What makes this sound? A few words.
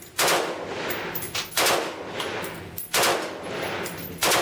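rifle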